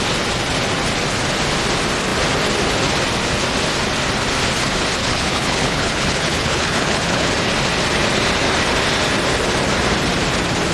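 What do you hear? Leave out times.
Heavy rain falling steadily, an even hiss with no breaks.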